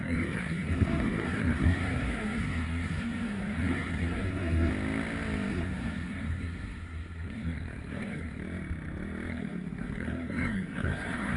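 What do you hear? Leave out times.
Quad bike (ATV) engine running as it is ridden over snow, its pitch rising and falling with the throttle.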